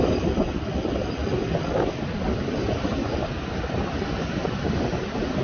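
Wind buffeting the microphone over the rush of surf breaking on the beach. The sound cuts out for an instant near the end.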